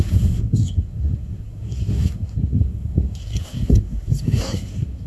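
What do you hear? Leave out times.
Handling noise from a small ice-fishing spinning reel as line is wound in by hand.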